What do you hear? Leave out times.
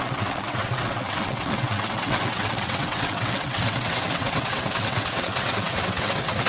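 A Candy Grand'O Plus GOF 472 and a Hoover OPH616 washing machine spinning with bricks in their drums: a loud, continuous clattering and banging as the bricks pound round the drums and the unbalanced machines shake themselves apart, with heavier bangs scattered through as the machines come down onto the ground and break up.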